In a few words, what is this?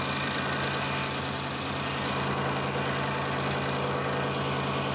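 scroll saw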